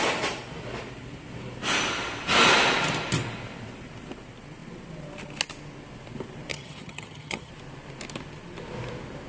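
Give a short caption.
Hand handling of an angle grinder's armature and bevel gear in a steel support cylinder.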